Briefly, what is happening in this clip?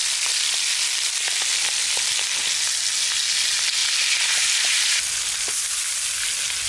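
Beef tenderloin steak searing in a cast iron skillet over a wood fire.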